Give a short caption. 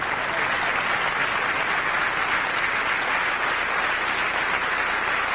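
Auditorium audience applauding steadily, a sustained ovation after a talk.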